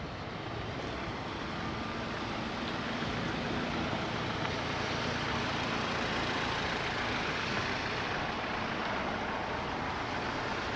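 Road vehicle passing close by over steady traffic noise, the rush of its tyres and engine swelling to a peak about halfway through and then easing off.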